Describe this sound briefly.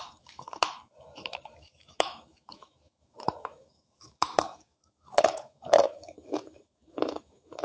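A person biting and chewing hard, crunchy white clay, close to the microphone.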